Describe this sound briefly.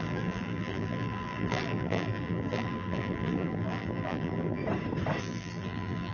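A MEMU electric multiple-unit train running along the line: a steady low rumble.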